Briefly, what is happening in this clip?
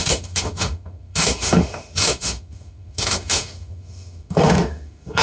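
Kitchen knife cutting celery stalks on a wooden cutting board.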